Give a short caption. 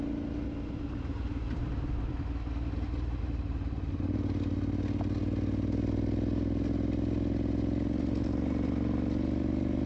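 Adventure motorcycle engine running while riding.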